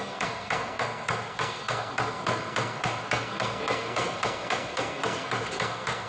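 Hand hammer beating sheet metal to shape it, a steady run of sharp blows at about three a second.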